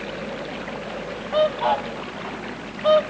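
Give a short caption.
Swans calling on open water.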